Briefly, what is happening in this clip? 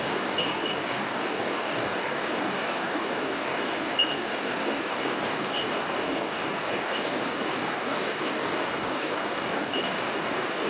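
Bush creek rushing steadily over rocks in white-water rapids. Above it, bell miners (bellbirds) give short, ringing tinks at one pitch, over and over.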